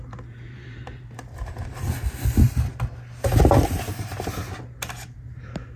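Styrofoam packaging shell and tissue wrap rustling and scraping as they are handled and the die-cast model car is lifted out of its foam bed. The noise is loudest in a short scrape about three and a half seconds in, followed by a couple of light clicks.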